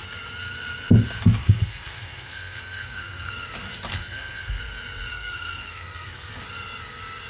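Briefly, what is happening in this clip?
K'nex ball machine running: the steady whine of its small electric motor and plastic gears turning the wheeled crankshaft lift, with sharp plastic clicks and clacks at irregular moments.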